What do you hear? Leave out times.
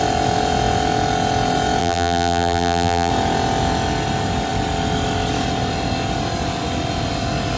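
Woodmaster CNC automatic wood lathe running, spinning and shaping a wooden spindle.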